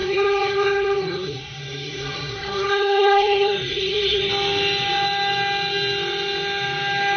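STS1325H stone CNC router's spindle running at a steady, high whine as its bit cuts a wet stone slab under a water coolant spray, with a hiss of cutting over it.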